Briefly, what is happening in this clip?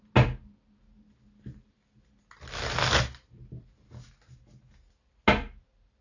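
A deck of oracle cards shuffled by hand: three louder brushing bursts.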